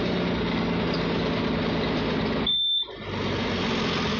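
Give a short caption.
Steady engine and road noise heard from inside a moving vehicle in city traffic.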